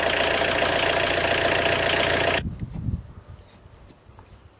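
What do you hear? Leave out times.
A direct-injection diesel car engine is cranked by its starter and catches.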